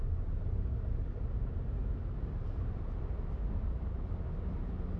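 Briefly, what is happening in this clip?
Steady low rumble of background road traffic.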